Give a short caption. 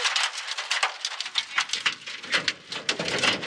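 Raindrops from a tornadic thunderstorm hitting a hard surface close to the microphone as a dense, irregular run of sharp taps.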